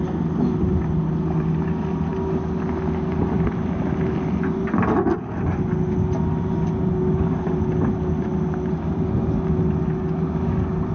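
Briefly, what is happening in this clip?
Tata Hitachi excavator's diesel engine running steadily under working load with a constant hum, while the bucket scrapes through rock and soil. A few sharp knocks of steel on rock stand out.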